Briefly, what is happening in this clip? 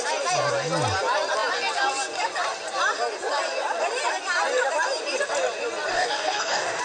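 Several people chattering and calling at once, their voices overlapping, heard through the playback of an old home-video tape.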